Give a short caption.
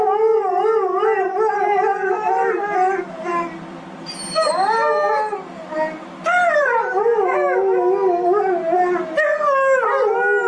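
Two husky-type dogs howling together in long, wavering howls that slide down in pitch at their ends, the voices overlapping at times.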